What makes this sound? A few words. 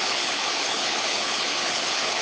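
table saw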